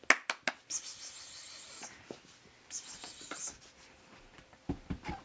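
Puppies scuffling and scrabbling on carpet: a few sharp clicks, then two long scratchy rubbing swishes, and soft thumps near the end.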